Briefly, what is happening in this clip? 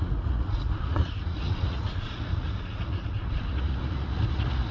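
Wind rushing over the microphone of a camera carried by a skier moving downhill: a loud, steady low rumble with a fainter hiss above it.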